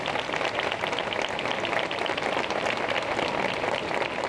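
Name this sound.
crowd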